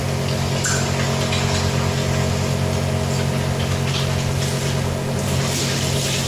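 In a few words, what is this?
water tap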